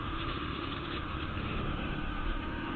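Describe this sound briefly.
Dirt bike engine running at a low, steady speed as the bike rolls along slowly, heard through a helmet-mounted camera.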